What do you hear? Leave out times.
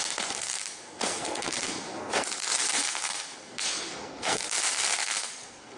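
Fireworks going off in rapid succession.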